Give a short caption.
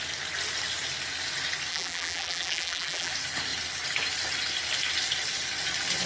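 Battered chicken pieces deep-frying in hot oil in a metal pot: a steady sizzling hiss dotted with small crackles and pops.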